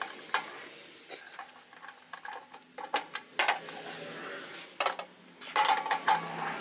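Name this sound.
wrench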